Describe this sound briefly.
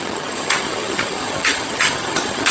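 Spoon and fork clinking against a bowl and plate while eating.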